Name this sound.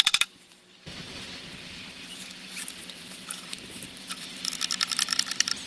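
clicking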